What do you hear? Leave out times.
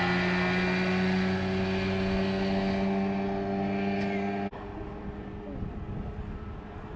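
Outboard motor on an aluminium bass boat running under way, its pitch rising a little as the boat pulls away.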